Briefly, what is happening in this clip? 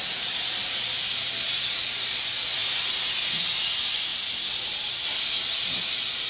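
The 1922-built JNR Class 8620 steam locomotive No. 58654 blowing off a loud, steady hiss of steam.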